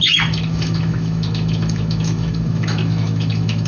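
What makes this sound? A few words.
budgie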